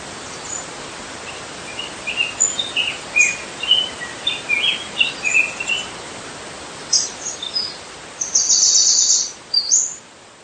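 Small songbirds chirping, with many short quick calls, then a brief rapid trill about eight and a half seconds in, over a steady faint outdoor hiss. The sound fades out near the end.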